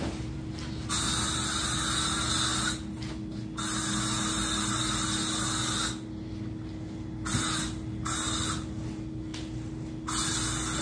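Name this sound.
spray can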